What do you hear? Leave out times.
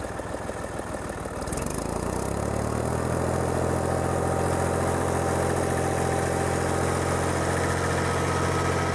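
Engine of a Long 510 farm tractor running steadily as it works a box blade along a gravel driveway.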